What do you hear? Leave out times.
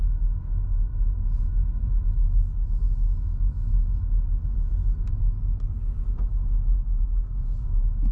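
Inside the cabin of a Skoda Scala with its 1.5 TSI four-cylinder petrol engine, pulling away and driving on a wet lane.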